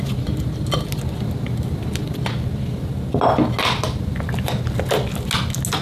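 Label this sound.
slime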